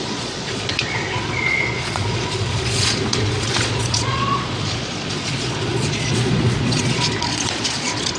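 Purple-podded pea vines rustling as pods are picked by hand, with a few sharp snaps as pods come off: one about a second in, one a little after three seconds, and one near the end.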